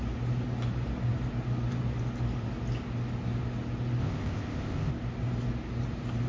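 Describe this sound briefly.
Steady low machine hum, such as a fan or refrigeration motor, with a few faint clicks over it.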